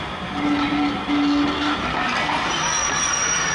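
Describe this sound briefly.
Heritage railway train on the move, its wheels clicking over the rail joints.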